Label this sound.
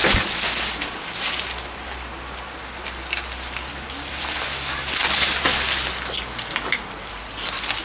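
macaw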